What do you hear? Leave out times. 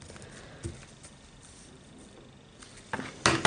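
Pen scratching faintly on paper as a word is written.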